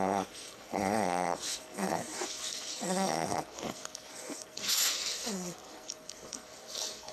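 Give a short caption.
Two Chihuahuas and a pug play-fighting.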